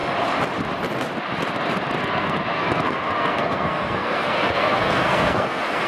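A Boeing 787-9's Rolls-Royce Trent 1000 turbofans running during landing rollout with thrust reversers deployed, a steady jet rush that holds without any sharp events.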